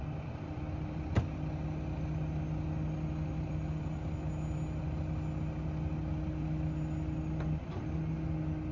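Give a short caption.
Mack Granite garbage truck's diesel engine running steadily at idle with a constant low hum.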